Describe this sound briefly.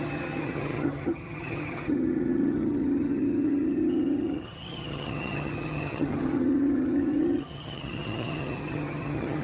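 Motorcycle engine heard from the rider's seat as the bike is ridden along a street. The engine note climbs and falls several times, with brief dips in loudness between pulls.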